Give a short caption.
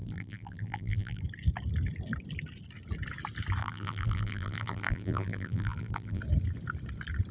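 Pork bagnet (boiled pork belly) deep-frying in a wok of hot oil: a dense, steady sizzle full of small pops.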